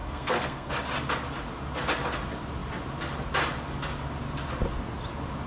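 Repair work on a round baler's frame, with a few short knocks and scrapes of a tool against the metal and a couple of sharp clicks near the end, over a steady low hum.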